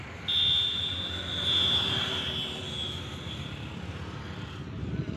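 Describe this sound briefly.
A motor vehicle's engine running on the road, a low rumble.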